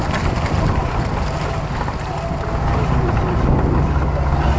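Wind buffeting the microphone of a camera mounted outside a 4x4, over its engine running as it drives along a dirt track.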